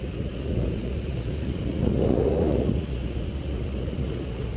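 Wind and road rumble rushing over a GoPro action camera's microphone on a moving bicycle, with a louder swell of rushing noise lasting about a second, around two seconds in.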